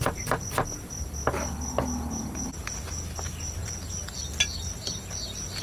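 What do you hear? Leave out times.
Large kitchen knife chopping lemongrass, ginger and leaves on a thick round wooden chopping block.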